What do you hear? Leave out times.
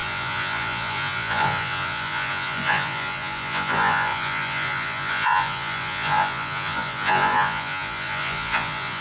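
Chopped seasonings sizzling in a frying pan while being stirred.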